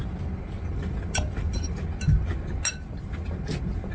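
Fork clinking against a salad bowl while eating: a few sharp clinks over a steady low hum, the loudest about three seconds in.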